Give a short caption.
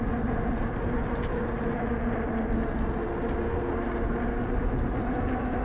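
Nakto F6 electric fat bike riding on pavement under throttle.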